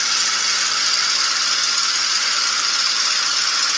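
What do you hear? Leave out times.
P-51 Mustang's liquid-cooled V-12 engine and propeller running steadily in flight, heard from inside the cockpit as an unbroken loud drone with a strong steady hiss over it.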